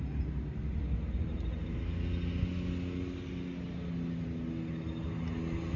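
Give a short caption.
Off-road vehicle engines running close by, most likely the side-by-side UTV in the foreground, over a steady low rumble.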